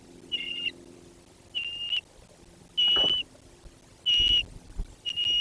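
Bald eagle nestling peeping: five high, even-pitched peeps about a second apart, each under a second long, the last one the longest.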